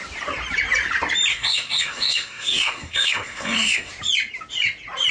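Five-week-old meat chickens peeping and cheeping as they are caught and lifted by hand: many short, high calls that slide downward, several a second, overlapping.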